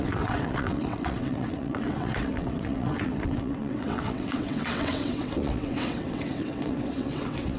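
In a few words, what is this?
paintbrush on paper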